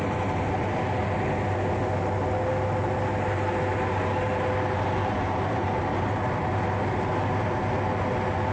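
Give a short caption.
Fieldking tracked combine harvester running close by during paddy harvesting. A steady engine drone carries a constant high whine, with no change in speed or load.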